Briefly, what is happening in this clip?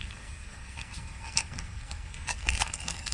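Unboxing handling noises: crinkling and rustling with many small clicks as JBL Dive earphones are pulled out of their grey rubber case and packaging, over a faint low rumble.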